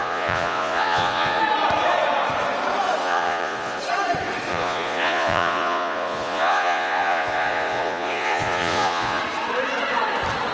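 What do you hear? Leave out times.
A basketball bouncing and thudding on an indoor court, with repeated short impacts through a streetball game, amid players' voices and shouts in a large reverberant hall.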